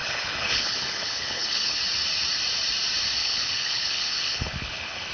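Compressed air hissing steadily through a compressor-driven vacuum bleeder as its trigger is held, creating a vacuum on the bleed nipple to pull fluid through the line. The hiss grows louder about half a second in and again shortly after, then eases slightly near the end.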